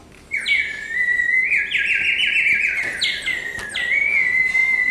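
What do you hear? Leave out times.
A small handheld whistle blown to imitate a bird's call.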